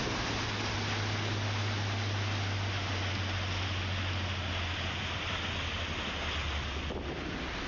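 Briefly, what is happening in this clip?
Wind buffeting the microphone and water rushing past the hull of a fishing boat under way.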